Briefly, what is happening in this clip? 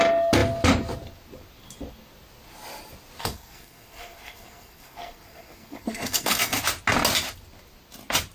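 A metal baking tray knocking and clattering onto a stove top, one knock ringing briefly.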